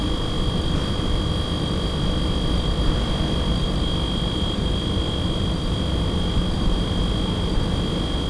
Kaunas, Lithuania, botanical garden greenhouse
Inside the Kaunas Botanical Garden's greenhouse. Some air/water pump working.